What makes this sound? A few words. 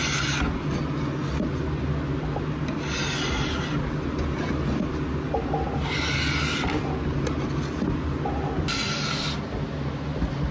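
putty knife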